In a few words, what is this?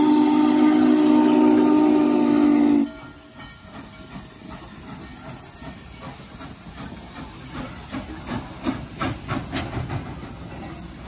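steam whistle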